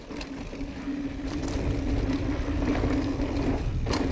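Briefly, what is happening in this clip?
Mountain bike descending a rough, technical trail: tyres rumbling over dirt and rock, with frequent sharp knocks and rattles from the bike over bumps and a steady buzz beneath, along with wind noise on the microphone.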